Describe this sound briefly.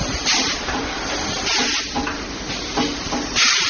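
Automatic four-roll toilet paper film packing machine running through its cycle.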